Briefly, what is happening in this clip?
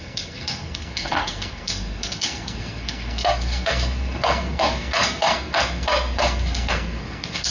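A spoon scraping and knocking against a cooking pot while corn couscous is stirred into the pan drippings to make farofa.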